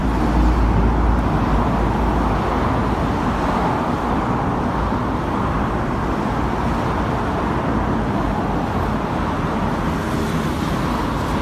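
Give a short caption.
Yamaha XV1900CU Raider's air-cooled V-twin engine idling steadily, with a deep low rumble.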